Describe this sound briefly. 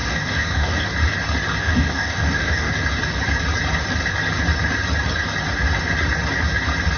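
Miele W4449 front-loading washing machine tumbling laundry in water during a wash: its drum motor runs with a low rumble and a steady whine, while water sloshes and small ticks come and go.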